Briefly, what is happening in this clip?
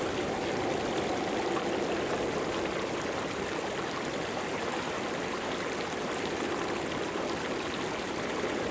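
Steady, faint rushing of a river flowing over a shallow bed.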